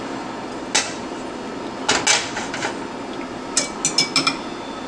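Sharp clinks and taps of cookware and kitchen utensils: a single knock about a second in, a couple more near two seconds, and a quick run of ringing metallic clinks near four seconds.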